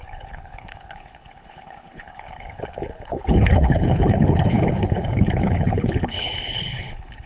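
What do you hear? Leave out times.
Underwater scuba breathing.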